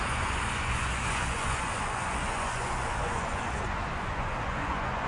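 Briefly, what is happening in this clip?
Colored smoke pots hissing steadily as they burn, with a low rumble underneath.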